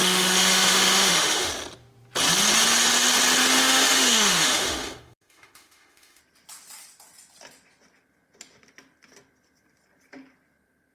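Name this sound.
blender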